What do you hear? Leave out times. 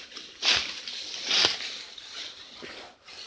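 Footsteps crunching and rustling through dry fallen leaves, an uneven run of steps with pauses between.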